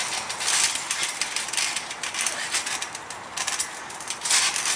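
Loose thumbtacks rattling and scraping on a trampoline mat as the wrestlers shift their feet and a kendo stick drags through them, over a steady outdoor hiss.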